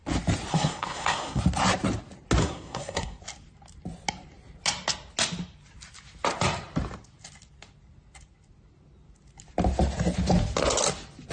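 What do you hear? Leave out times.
Unboxing handling noises: cardboard packaging rustling and scraping, with metal pellet tins knocking and clinking against each other, and irregular thunks throughout.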